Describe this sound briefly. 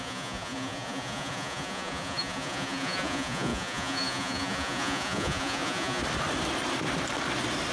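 Jeep Wrangler Unlimited's straight-six engine running at low revs as it crawls over a rocky trail, with a steady drone. Scattered clicks and knocks come from rocks shifting and cracking under the tyres.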